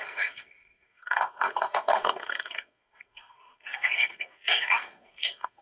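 A page of a hardcover picture book being turned and pressed flat: crisp paper rustles in three short spells, with a sharper tap near the end.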